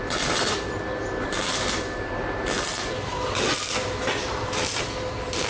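Stick-welding arc crackling and hissing on steel tube, in about five short bursts as the arc is struck and broken again and again. The power comes from a homemade welder built from a rewound ceiling-fan motor stator.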